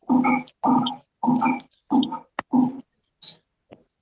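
A person's voice heard over a video call, in about five short, evenly spaced bursts, with silence between them.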